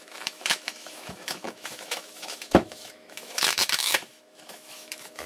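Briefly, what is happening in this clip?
A cardboard box and its white wrapping being handled and opened: scattered rustling, scraping and light knocks.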